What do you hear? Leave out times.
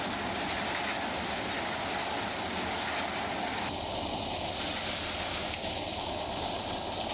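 Tractor-driven maize thresher running steadily: a loud, dense mechanical noise with no breaks.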